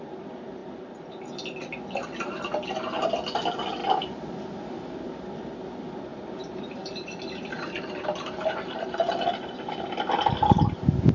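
Carbonic acid solution poured from a round-bottomed glass flask into two Erlenmeyer flasks, one after the other, in two spells of splashing and trickling. A short low thud comes near the end of the second pour.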